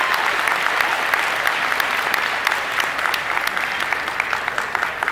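A large audience applauding, dense clapping that dies away near the end.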